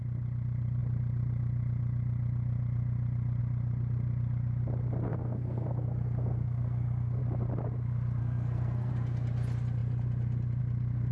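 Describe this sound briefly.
Seat Ibiza 1.9 SDI four-cylinder diesel engine idling steadily through a hand-made stainless steel exhaust with no silencer, heard at the tailpipe.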